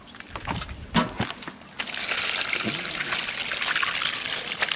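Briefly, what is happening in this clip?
Grape juice trickling and dripping from the spout of a wooden basket wine press into a bowl.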